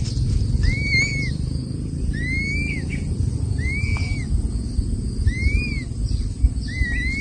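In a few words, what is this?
eagle chick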